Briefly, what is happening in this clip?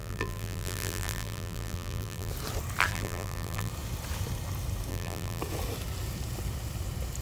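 Chopped onions and chillies frying in oil in a clay pot, stirred with a wooden spatula: a steady sizzle with scraping.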